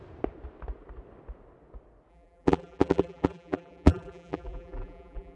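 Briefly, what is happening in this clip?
Aerial firework shells bursting overhead: sharp bangs in quick clusters, each group trailing into a rolling echo.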